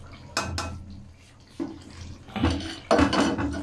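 Spoon stirring a pan of thick curry, knocking and scraping against the pan several times. It is set down on a glass dish at the very end.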